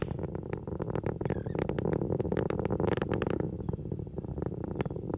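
Atlas V rocket's RD-180 first-stage engine heard from far off: a continuous low rumble with dense crackling running through it.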